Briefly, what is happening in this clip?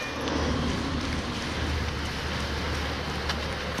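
Wind buffeting the microphone of a camera carried by a runner in wind and rain.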